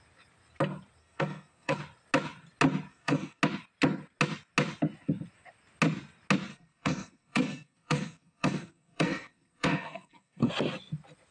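Hammer driving nails into a plywood box, a steady run of sharp blows a little over two a second, with a short pause about five seconds in.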